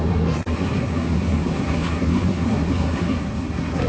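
A steady low mechanical hum that cuts out for an instant about half a second in, then carries on.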